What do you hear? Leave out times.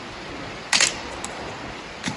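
Sharp clicks and snaps from a folding camp chair's frame as it is opened out and set up. There are several separate clicks.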